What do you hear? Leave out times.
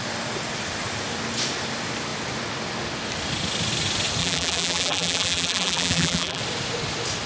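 Outdoor summer ambience with a steady hiss.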